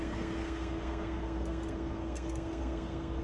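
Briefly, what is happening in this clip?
Steady machinery drone with a constant low hum and a held mid-pitched tone.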